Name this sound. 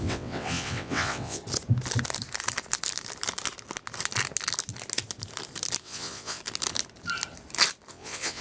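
card pack wrapper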